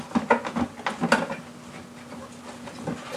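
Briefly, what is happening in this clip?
Scattered light knocks and clicks of an 18-inch RCF LF18X400 speaker driver being handled and seated into the cutout of a plywood speaker box.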